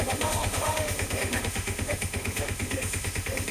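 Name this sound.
engine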